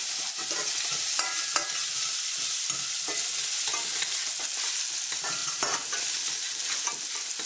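Diced onion, garlic and bacon sizzling steadily in oil in stainless steel saucepans, with irregular scrapes and clinks of a metal slotted spatula stirring against the pan.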